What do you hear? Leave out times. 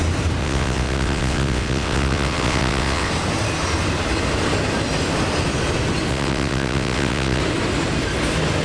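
Double-stack intermodal well cars rolling past at speed: a loud, steady rumble of steel wheels on the rails.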